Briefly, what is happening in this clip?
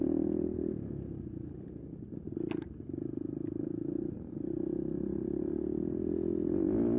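Four-stroke enduro dirt bike engine revving up and down in repeated throttle bursts while climbing a rough trail, with a few sharp knocks and clatter from the bike over the ground.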